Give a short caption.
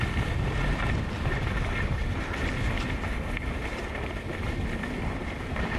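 Wind buffeting an action camera's microphone during a steady downhill ski run, with the skis hissing over packed snow underneath.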